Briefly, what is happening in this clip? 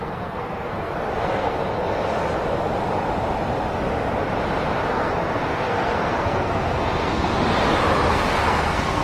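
Highway traffic passing: vehicles swelling by one after another over a steady wash of noise.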